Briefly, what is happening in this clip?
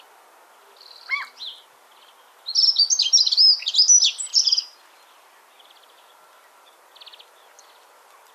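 Dunnock (hedge accentor) singing.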